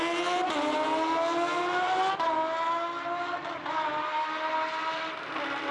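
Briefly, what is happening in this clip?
Two superbike engines, a turbocharged Suzuki Hayabusa and a supercharged Kawasaki Ninja H2, revving up and down repeatedly at the drag strip start line.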